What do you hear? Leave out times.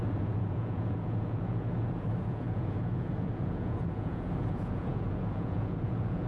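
Steady road and engine drone heard from inside a car cabin while driving at highway speed, an even low rumble with no change throughout.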